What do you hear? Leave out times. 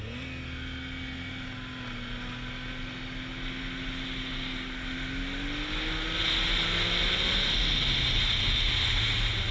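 Arctic Cat snowmobile engine riding along a trail.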